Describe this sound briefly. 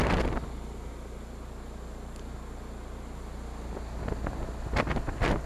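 1988 Heil heat pump's outdoor unit running in heat mode: a steady, smooth, really quiet hum of the compressor and fan.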